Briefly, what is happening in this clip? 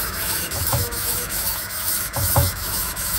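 1500-grit wet-and-dry sandpaper on an LS1 crankshaft rod journal, spun around the journal by a rag loop pulled back and forth: faint rubbing with light, irregular knocks, a hand-polishing stage of the journal.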